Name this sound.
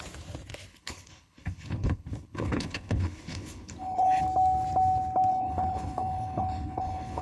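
car chime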